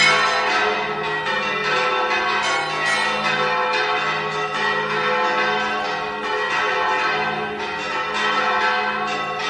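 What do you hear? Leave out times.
Church tower bells ringing a continuous peal, many strokes overlapping.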